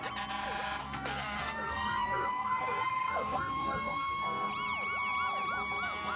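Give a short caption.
Several fire truck sirens sounding together as a line of old fire engines drives past.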